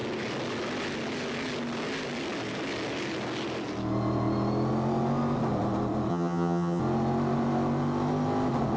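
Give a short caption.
A Stock Car Brasil race car's engine running at low, fairly steady revs.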